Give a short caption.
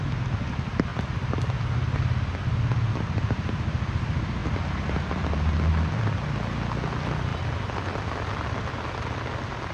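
Heavy monsoon rain falling steadily, with scattered louder drop hits and a low rumble underneath.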